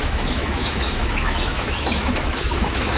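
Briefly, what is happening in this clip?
A large group of guinea pigs feeding.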